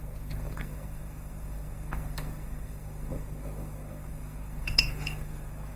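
Small model-kit parts handled by hand: faint clicks and rustles over a low steady hum, with one sharper, briefly ringing click about four and a half seconds in.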